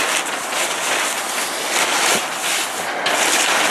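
Plastic-wrapped bale of pine shavings rustling and crinkling as it is gripped and shifted, with a few sharper crinkles about two seconds in and near the end.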